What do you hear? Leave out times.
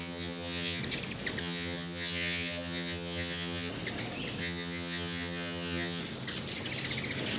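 A crowd of ruby-throated hummingbirds at a feeder: many short, high chips and bursts of twittering chatter, scattered irregularly throughout.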